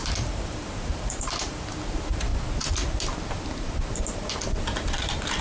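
Computer keyboard keys pressed in short, scattered clusters of a few clicks each, faint.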